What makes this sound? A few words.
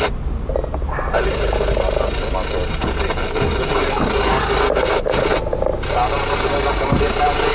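car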